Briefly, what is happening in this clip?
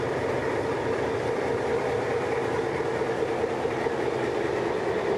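NS 2200-class diesel-electric locomotive hauling vintage coaches slowly past: a steady diesel engine drone mixed with the clatter of wheels over rail joints.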